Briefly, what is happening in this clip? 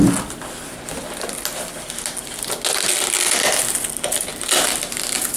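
Straps of a steel leg brace being pulled open and the brace handled: several short noisy rips and rustles.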